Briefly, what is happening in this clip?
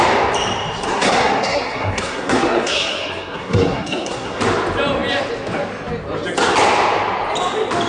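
Squash rally.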